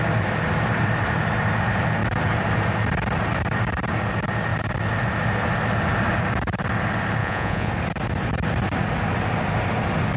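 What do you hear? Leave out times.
Leyland double-decker bus's diesel engine running as the bus drives along, heard from inside the lower deck as a loud, steady drone.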